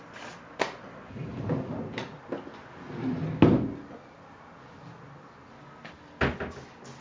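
Wooden dresser drawer being handled: a sharp click about half a second in, sliding scrapes, a loud knock about halfway through, and another sharp click near the end.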